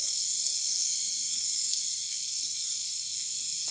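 Steady, high-pitched chorus of night insects.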